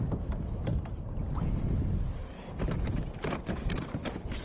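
Wind rumbling on the microphone on a kayak at sea, with irregular sharp knocks and clicks, more of them in the second half.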